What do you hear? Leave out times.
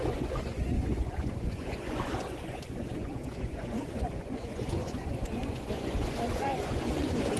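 Wind buffeting the microphone over small waves lapping at a sandy shore, with scattered voices of people chatting nearby.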